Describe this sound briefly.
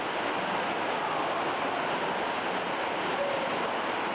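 Steady, loud background noise: an even hiss that holds the same level throughout, with no distinct events.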